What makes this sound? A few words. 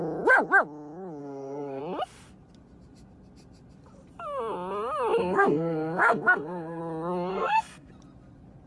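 dog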